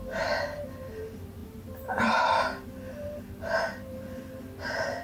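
A woman breathing out hard in four heavy exhalations, the second, about one and a half seconds in, the loudest: laboured breathing from the strain of an arm-pulse exercise.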